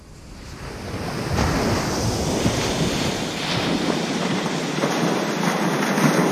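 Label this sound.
ocean surf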